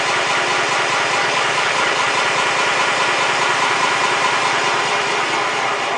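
A 5-inch gauge Stirling Single model locomotive running steadily at speed on a rolling road. Its driving wheel and connecting rod are turning fast, and the sound starts to die away right at the end.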